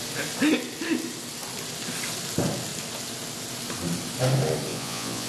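Beef sizzling on a grill, a steady hiss throughout, with a few brief muffled voice sounds and a single dull knock about two and a half seconds in.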